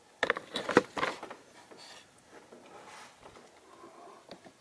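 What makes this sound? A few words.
plastic cover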